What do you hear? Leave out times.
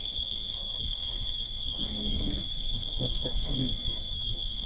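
Steady high-pitched chorus of crickets that never lets up.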